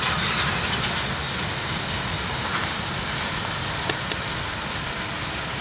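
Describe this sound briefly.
Freight train of tank wagons rolling past, wheels clicking over the rail joints.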